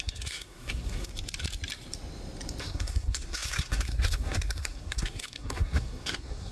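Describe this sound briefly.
Packaging of a large KitKat chocolate-coated wafer bar being torn open and unwrapped: the paper wrapper ripping and the foil crinkling as it is peeled back, in a dense, irregular run of crackles and rustles.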